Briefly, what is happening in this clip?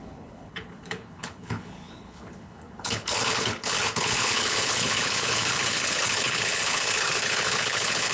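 Pneumatic impact wrench running the screw of a ball joint press, pressing a new lower ball joint into a Dana 44 steering knuckle: a couple of short bursts.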